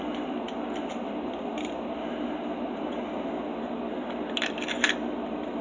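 Glock pistol parts being handled on a padded bench mat: light clicks, with a short burst of sharp clicks about four and a half seconds in, over a steady background hum.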